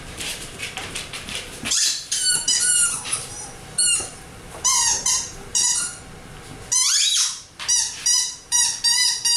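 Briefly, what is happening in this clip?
A dog barking during play.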